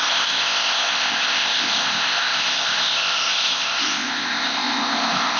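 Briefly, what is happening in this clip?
Welding on a steel trike axle, fixing new wheel bolts to it.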